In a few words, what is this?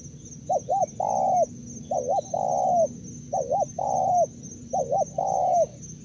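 dove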